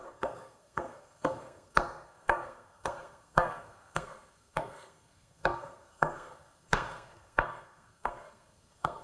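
Kitchen knife slicing button mushrooms on a wooden cutting board: a steady run of short knocks of the blade on the board, about two a second, with a brief pause about halfway.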